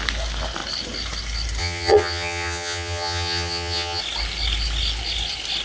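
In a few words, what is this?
cricket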